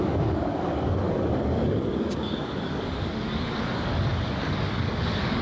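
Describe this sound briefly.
Boeing 727-25C's three Pratt & Whitney JT8D turbofans at takeoff power as the jet climbs out: a steady, loud jet rumble.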